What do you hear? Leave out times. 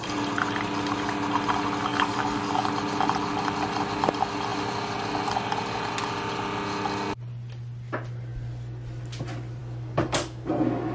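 Single-serve coffee maker brewing, hot coffee streaming into a ceramic mug over the machine's steady running noise.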